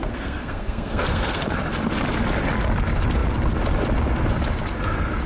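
Wind noise on the microphone of a mountain bike riding a dirt trail, with the bike rattling and scattered small clicks and knocks from the ground.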